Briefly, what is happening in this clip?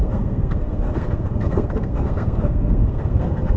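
Motor scooter engine running steadily with a low rumble as it rides over a rough dirt track, with frequent knocks and rattles from bumps.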